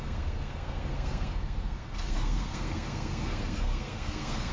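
Lorry cab interior while driving: steady low engine rumble and road noise, with a few short sharp noises in the middle.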